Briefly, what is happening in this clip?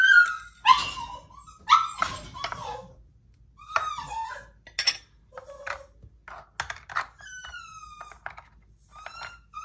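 Dog whining and giving short yelps over and over, impatient while its breakfast is being put out. Mixed in are clinks and knocks of a metal spoon on a ceramic bowl and of plastic puzzle lids being snapped shut.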